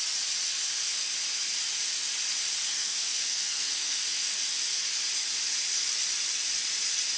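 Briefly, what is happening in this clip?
Pressure cooker venting steam in a loud, steady hiss that starts abruptly, its weight valve held up by a wooden ladle handle to let the pressure out.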